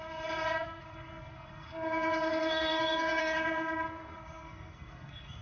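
DEMU (diesel-electric multiple unit) train's horn sounding twice: a short blast of about a second, then a longer blast of about two seconds, over a steady low rumble.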